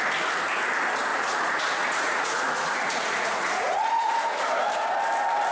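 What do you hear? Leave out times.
A small crowd of spectators clapping steadily and loudly.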